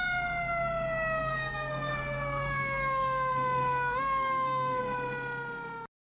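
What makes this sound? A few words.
siren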